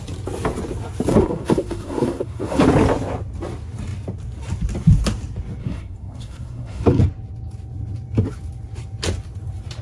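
Plastic Flowbee clipper parts and spacer attachments being handled on a desk: scattered clicks and knocks with a stretch of rustling early on, over a low steady hum.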